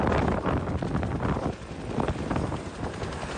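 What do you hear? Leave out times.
Bell 205 helicopter running on the ground with its main rotor turning, a steady turbine sound with a rapid regular beat of the blades.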